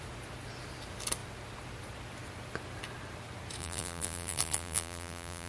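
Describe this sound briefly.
Small scissors snipping through a fabric number tag on its paper backing.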